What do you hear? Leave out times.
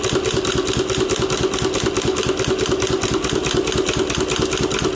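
Mauzer International chainstitch embroidery machine running, stitching a border around a felt patch: a fast, even clatter of needle strokes over a steady hum.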